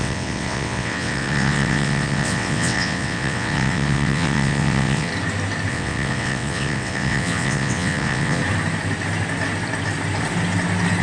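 Reef aquarium equipment running: a steady low hum with water trickling and dripping.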